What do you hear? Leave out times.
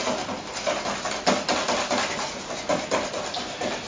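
Wire whisk beating pancake batter by hand in a plastic bowl.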